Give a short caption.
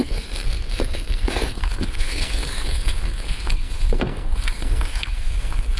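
Eating sounds: wet chewing and lip smacking on braised pork knuckle, mixed with the sticky tearing of its skin and meat by plastic-gloved hands. Many short, wet clicks follow one another throughout.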